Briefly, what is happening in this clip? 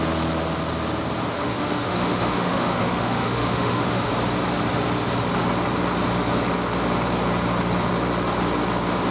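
Single-engine light aircraft's engine and propeller droning steadily in flight, heard from inside the cockpit.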